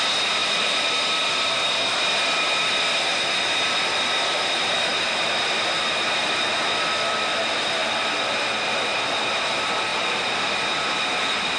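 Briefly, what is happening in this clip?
F-35B Lightning II's Pratt & Whitney F135 jet engine running on deck.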